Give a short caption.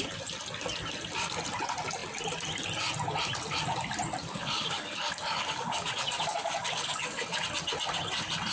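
Ducklings peeping and dabbling on wet ground with water running past, as a run of quick, high peeps and small clicks.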